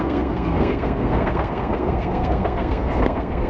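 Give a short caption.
Narrow-gauge passenger train running along the line, heard from a carriage window: a steady rumble of carriage wheels on the rails with scattered clicks.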